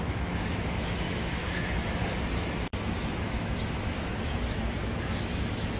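Steady background noise, an even hiss over a low hum, with a brief dropout about two and a half seconds in.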